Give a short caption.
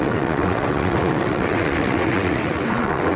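Small sea waves breaking on a pebble beach and washing back over the stones.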